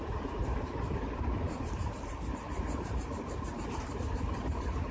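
Pencil scratching on paper held on a clipboard while a drawing is made. From about two seconds in there is a quick run of short, even strokes. A steady low hum sits underneath.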